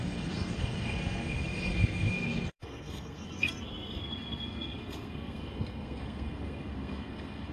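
Steady outdoor background noise with faint, short, high chirps and a few thin whistled tones from birds. The sound drops out for a moment about three seconds in, then the same background carries on.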